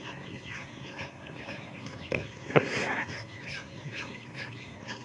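Francolin chicks peeping: many short, high chirps in quick succession. A single sharp click comes about three seconds in, and a lower falling call near the end.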